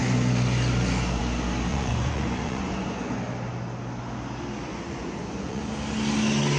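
A motor running steadily, with a low hum under a broad hiss, growing louder near the end.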